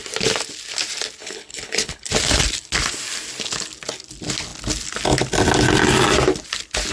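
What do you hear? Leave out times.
A mail package being torn open by hand: irregular crinkling, rustling and tearing of packaging, in bursts with short pauses.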